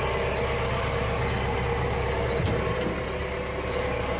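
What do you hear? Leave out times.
A heavy engine running steadily at one speed, with a deep constant hum.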